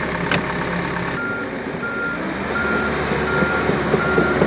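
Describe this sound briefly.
Komatsu PC160LC tracked excavator running at close range, its diesel engine steady.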